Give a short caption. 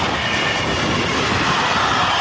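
Freight train wagons rolling past close at speed: a steady rumble and clatter of wheels on the rails.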